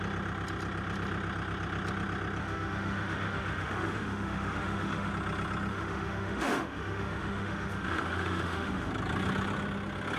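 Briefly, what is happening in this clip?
Tractor's diesel engine running steadily.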